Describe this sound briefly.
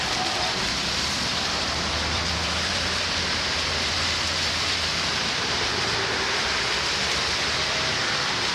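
Rain and traffic on a wet city street: a steady hiss of rain and tyres on wet road.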